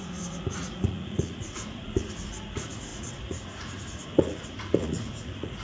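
Whiteboard marker writing on a whiteboard: a string of short, irregular taps and scratches as the pen strokes the board.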